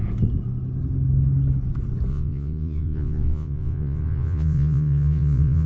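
A steady low engine hum that gets a little louder about three-quarters of the way in, with a few faint clicks over it.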